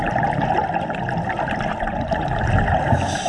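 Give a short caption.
Scuba diver breathing through a regulator underwater: a hissing inhale comes and goes several times, with low bubbling exhales in between.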